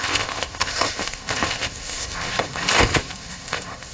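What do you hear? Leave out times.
Plastic dash trim bezel around a Honda Accord's radio being pried and pulled loose by hand and screwdriver: scattered small plastic clicks and rattles.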